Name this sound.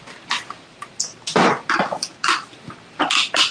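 kitchen utensils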